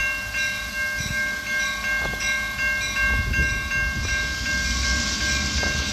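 Level-crossing warning bell ringing steadily while a freight train approaches, with a low rumble that grows louder about halfway through.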